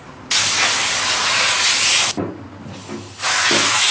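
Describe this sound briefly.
Compressed-air blow gun hissing as it clears sanding dust off a wooden frame and board.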